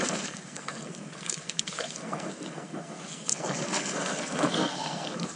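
Light wind on the microphone, with rustling and small irregular handling clicks.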